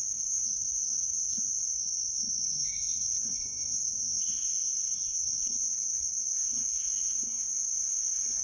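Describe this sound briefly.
A steady, high-pitched insect chorus that does not let up, with a few faint bird chirps scattered through.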